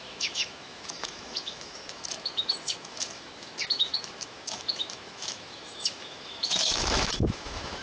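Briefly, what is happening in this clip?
Garden birds calling outdoors: scattered high chirps and a few quick runs of repeated high notes, over faint background noise.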